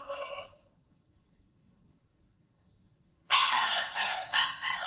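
Small dog whining at the closed front door for about the first second, then, after a short quiet pause, breaking into a quick series of loud, high-pitched barks: the distress of a dog left alone in the house.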